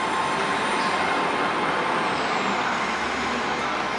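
A train running through the station: a steady rumble and hiss, with a faint high whine that slowly falls in pitch midway.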